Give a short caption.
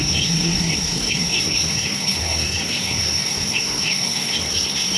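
Dry-savanna ambience.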